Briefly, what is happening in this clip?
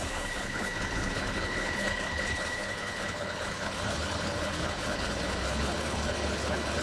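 Electric blower of a Freund Spir-A-Flow fluid-bed granulating dryer running steadily: a constant low hum and rush of air with a high whine.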